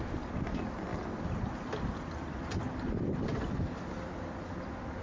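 Wind rumbling on the microphone aboard a small sailboat, a Beneteau First 20, with a faint steady drone underneath. Irregular knocks and thumps come from the boat, the loudest cluster about three seconds in.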